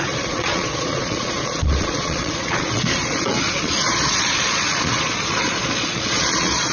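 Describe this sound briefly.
Ground meat sizzling as it browns in a nonstick pot, stirred with a spoon, with a few sharp knocks of the spoon against the pot.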